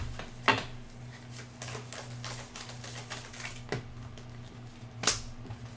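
Tarot cards being handled and drawn from a fanned-out deck on a table: a few sharp clicks and taps, spaced irregularly, over a steady low hum.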